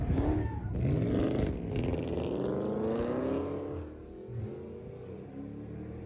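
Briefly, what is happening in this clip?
Dodge Charger Hemi V8 accelerating hard, heard from inside the cabin. The engine note climbs again and again and drops back through the gear changes.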